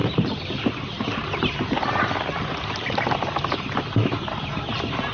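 Ducklings pecking and stepping about in a plastic tub: irregular light taps and clicks of bills and feet on the plastic, with an occasional short peep.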